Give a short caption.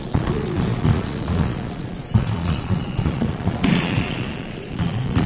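Several basketballs bouncing irregularly on an indoor court as many players dribble at once, echoing in a large gym hall, with brief high squeaks of sneakers on the floor.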